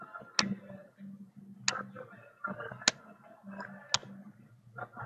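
Baseball trading cards being flicked through one at a time in gloved hands, each card giving a sharp click about once a second, with soft rustling between clicks over a faint low hum.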